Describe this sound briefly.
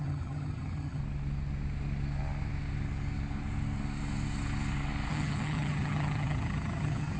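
Agusta A109 Grand helicopter taxiing closer.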